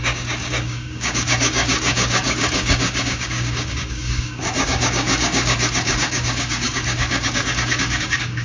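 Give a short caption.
Yellow colored pencil shading back and forth on paper: a steady, rapid, scratchy rubbing of many short strokes.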